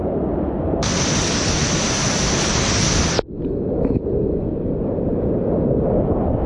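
Loud, steady rush of whitewater rapids around a kayak, picked up close to the water. The upper hiss cuts in abruptly about half a second in, drops out with a brief gap just before three and a half seconds in, and returns near the end.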